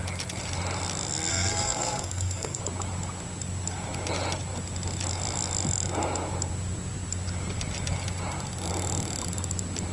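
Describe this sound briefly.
A boat motor running steadily as the boat moves slowly along the creek: an even low hum with a thin high whine and fast fine ticking over it.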